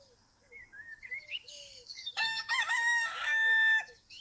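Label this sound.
rooster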